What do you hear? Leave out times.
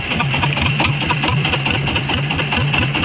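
Small boat engine running steadily at low speed, with a fast, even pulse.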